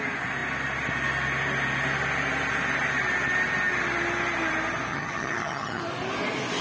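Diesel engine of a Mitsubishi tanker truck running at low speed as the truck drives toward and close past, its steady engine note growing louder as it nears.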